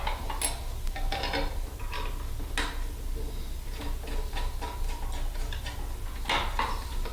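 Metal bolts being fitted by hand into a sector antenna's metal mounting bracket: a string of irregular small metal clicks and clinks, with a few louder knocks.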